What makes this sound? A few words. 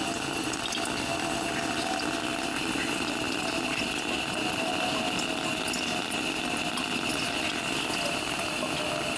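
faucet water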